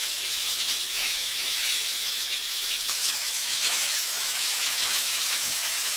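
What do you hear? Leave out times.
Oil-brushed tilapia sizzling steadily on a hot stone slab over coals, with a few faint clicks of the knife against the stone.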